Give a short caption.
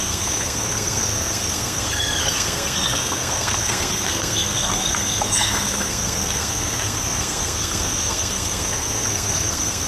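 Outdoor nature ambience.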